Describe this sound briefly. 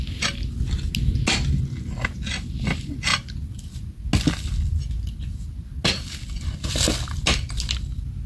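A pick striking rocky ground and loose stones again and again.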